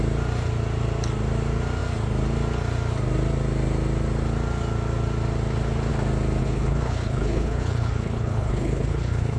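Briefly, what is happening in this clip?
Chery one-ton mini excavator's Briggs & Stratton 13.5 hp engine running steadily under load while digging, with a whine that wavers in pitch as the arm and bucket work.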